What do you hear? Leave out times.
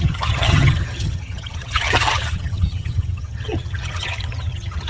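Shallow muddy water sloshing and splashing as hands and legs move through it, groping in the mud, in several separate splashes over a steady low rumble.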